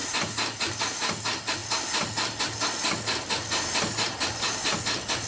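Steam boiler feed pump running under steam and pumping water into the boiler. It goes in a steady rhythm of sharp strokes, about three a second, over a constant steam hiss.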